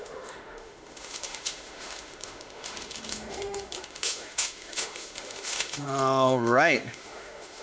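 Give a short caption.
Trading cards and card packs being handled on a table.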